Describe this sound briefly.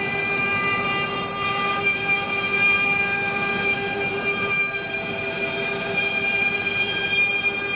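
CNC wood router's spindle running with a steady high whine made of several fixed tones, while its bit cuts along the edge of a wooden board at normal working feed.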